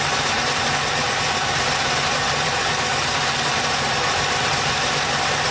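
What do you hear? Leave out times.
High-speed wire harness braiding machine running, its spinning bobbin carriers making a loud, steady mechanical din.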